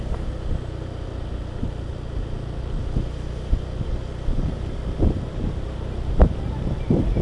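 Motor scooter engine running steadily while riding, with wind noise on the microphone. A few louder thumps come in the last few seconds.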